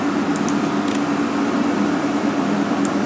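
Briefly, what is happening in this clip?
Steady low hum with hiss from the recording setup, with scattered soft clicks of a computer mouse as pictures are resized and dragged.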